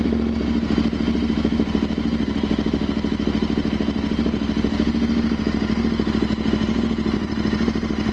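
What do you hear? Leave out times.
Royal Enfield Interceptor 650's parallel-twin engine running through twin AEW TE102 stainless steel megaphone silencers with the DB killer baffles removed, as a straight pass-through. It idles steadily.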